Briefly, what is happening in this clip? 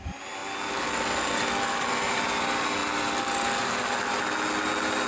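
Electric hand mixer beating eggs and sugar in a bowl: a steady motor hum with the beaters whisking through the liquid.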